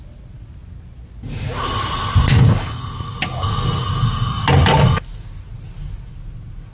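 Saucepan and utensils handled on a gas hob: a few sharp clicks and knocks, the loudest about two seconds in and a short cluster a little after five, over a faint noise bed, after a couple of seconds of silence.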